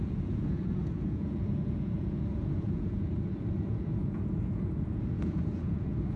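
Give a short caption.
Cabin noise of a Boeing 737-800 at takeoff thrust, lifting off and climbing out: its CFM56-7B engines give a loud, steady low roar through the cabin, with a faint steady whine above it.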